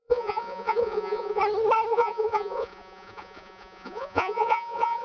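A cat giving two long drawn-out meows: the first held at a steady pitch for over two seconds, the second, after a short pause, rising in pitch and then held.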